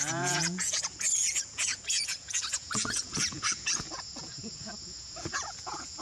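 Macaques giving a quick run of short, harsh cries and squeals for about four seconds, over a steady high drone of insects.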